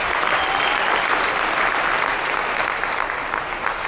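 Audience applauding: many hands clapping steadily, thinning a little near the end.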